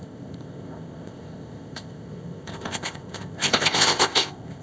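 Frozen ice candies in plastic wrappers clattering and rustling against each other and their plastic tub as it is handled: a flurry of sharp clicks and rattles from about three seconds in, lasting under two seconds.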